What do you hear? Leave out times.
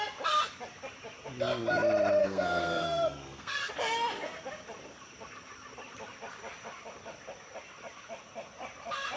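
Free-range chickens under pomelo trees.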